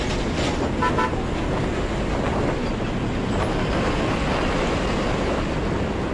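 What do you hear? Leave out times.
Riding on a Honda BeAT scooter through heavy truck traffic: a steady roar of wind, road and engine noise.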